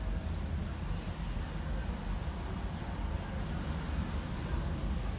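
Strong typhoon wind rushing through a partly open window, a steady low rumble with no let-up.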